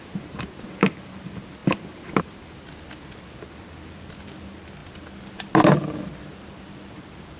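Small scissors snipping paper, with light clicks and rustles of the paper and a clear plastic mould being handled, and one short, much louder clatter about five seconds in.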